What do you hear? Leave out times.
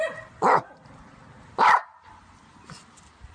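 Small terrier barking while playing tug with a rope toy.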